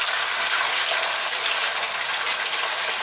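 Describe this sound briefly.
Whole shell-on shrimp deep-frying in a wok of hot oil.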